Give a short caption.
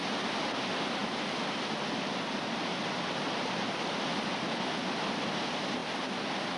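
Big whitewater river rapid rushing over rocks: a loud, steady rush of water with no let-up.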